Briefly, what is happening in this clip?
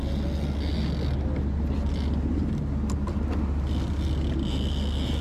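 Twin outboard motors running steadily under way, a deep even hum with the hiss of wind and water rushing past the hull.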